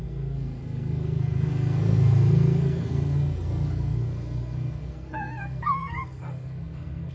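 A newborn puppy whimpering twice, short wavering squeaks about five seconds in. Before that, a low rumble close to the microphone, loudest about two seconds in, as the adult dog pushes its nose up against the phone.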